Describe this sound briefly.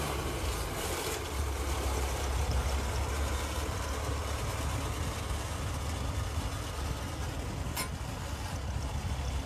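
Wood-Mizer Super Hydraulic portable band sawmill running at cutting speed while its blade trims the bark edge off a stack of boards.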